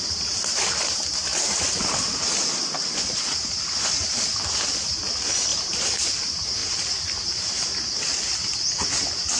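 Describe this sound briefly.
A steady, high-pitched chorus of insects, with scattered short clicks.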